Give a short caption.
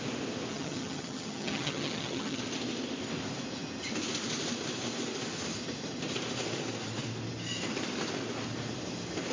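Intermodal freight train's cars rolling steadily past, with a continuous rumble and wheels clicking over rail joints.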